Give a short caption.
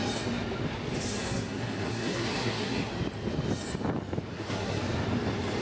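A BNSF double-stack container train passing close at speed: a loud, steady rumble and rattle of wheels on rail and container cars, with clicks from the rail joints and faint wavering squeal from the wheels.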